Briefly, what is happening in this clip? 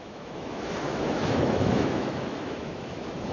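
Ocean surf washing in.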